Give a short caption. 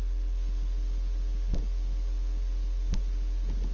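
Loud, steady low electrical hum with faint irregular clicks scattered through it.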